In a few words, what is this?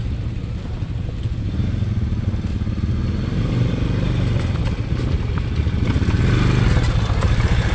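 ATV engine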